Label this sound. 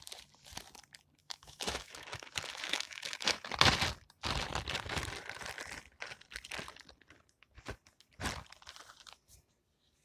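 plastic bag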